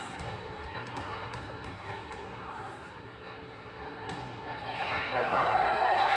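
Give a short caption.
Indoor volleyball play in an echoing gym: the ball being struck and landing on the hardwood.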